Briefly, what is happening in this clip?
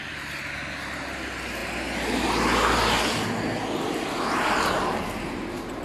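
Two cars passing one after the other on an asphalt road, tyre and engine noise swelling and fading away.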